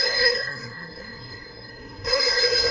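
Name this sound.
telephone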